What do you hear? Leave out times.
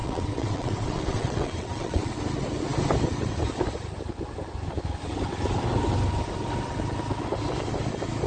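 Motorcycle engine running steadily while riding along a rain-soaked road, with the hiss of the tyres on the wet surface.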